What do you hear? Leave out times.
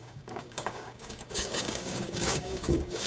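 Blue painter's tape being pulled off the roll in short rasping rips and pressed down, with scattered taps and crinkles.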